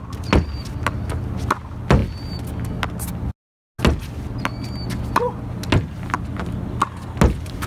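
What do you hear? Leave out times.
Tennis balls struck with a racket on an outdoor hard court.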